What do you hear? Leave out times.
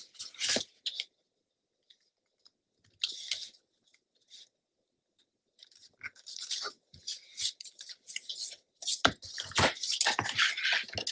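Paper and cardstock being handled: intermittent rustling and scraping with light clicks as narrow paper border strips are slid and pressed into place on cardstock panels.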